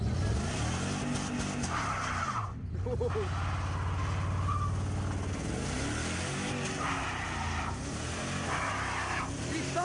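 Dodge Ram pickup engine revving hard through a burnout, its pitch rising and falling and held high for a stretch in the middle. The spinning rear tyres squeal on the pavement in several spells.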